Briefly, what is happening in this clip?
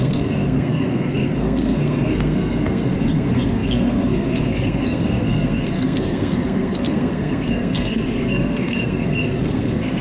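Small birds chirping in short calls.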